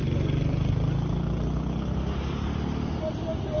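Highway traffic: the low engine rumble of a heavy vehicle such as a bus passing close, strongest in the first couple of seconds and then easing.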